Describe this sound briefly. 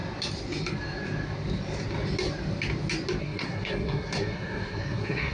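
Hard plastic blender jar clicking and knocking as it is lifted off its base and tipped to pour a slushie.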